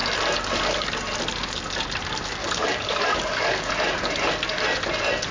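Melted wax poured from a pot through a cloth strainer into a tub of water, a steady splashing pour.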